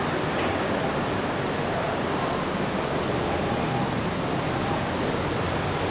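Steady, dense noise of heavy road traffic from the busy street below, with no single engine, horn or event standing out.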